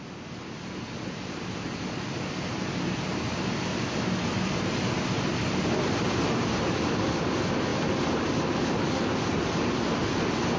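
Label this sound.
printing press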